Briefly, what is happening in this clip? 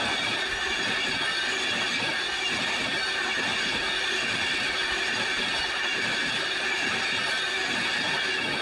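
An LNER InterCity 225 train, a Class 91 electric locomotive with Mk4 coaches, passing close at speed: a steady rush of wheels on rail with a high ring and a rhythmic beat of bogies over the rail joints.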